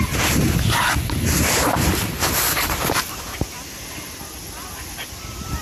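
Boxer and English Springer Spaniel puppies play-fighting on grass: scuffling and short dog noises in bursts for about three seconds, then it goes quieter.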